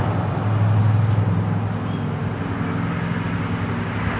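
Steady low mechanical hum holding one low tone with an overtone, over a broad background noise.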